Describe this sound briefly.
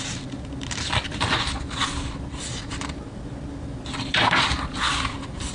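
Pages of a hardcover photobook being turned by hand: soft paper rustling and sliding.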